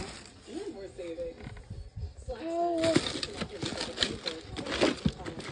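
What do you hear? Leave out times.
Handling noise of plastic household items: rustling and knocks as a bag and clear plastic containers are picked up and moved.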